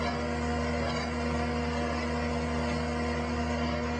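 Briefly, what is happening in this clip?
Tracked skid steer's engine running steadily, driving the hydraulics of a Fecon Stumpex auger stump grinder as it bores slowly into a tree stump.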